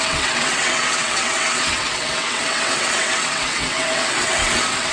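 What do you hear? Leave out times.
iwoly V600 corded stick vacuum running steadily, its small brush attachment working over sofa upholstery: an even rush of suction air with a steady motor whine.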